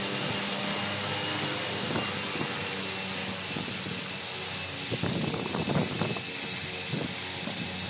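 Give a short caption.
Turboprop engine and propeller of a Thrush S2R-T34 Turbo Thrush crop-duster running as the plane taxis away: a steady propeller drone under a thin turbine whine that slowly rises in pitch.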